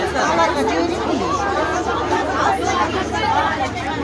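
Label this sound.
crowd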